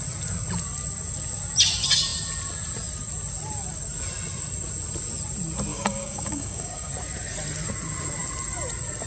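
Steady high-pitched drone of forest insects, with a short, loud rustling burst about one and a half seconds in and a single sharp click about five and a half seconds in.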